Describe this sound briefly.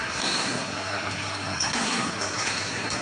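Automatic sticker labeling machine running: steady motor and conveyor noise with a low hum, broken by a few sharp clicks.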